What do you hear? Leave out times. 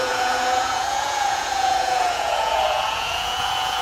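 Small cordless polisher running steadily on a plastic headlight lens, a high motor whine whose pitch dips briefly now and then as the pad is pressed into the lens. This is a final polishing pass of a headlight restoration.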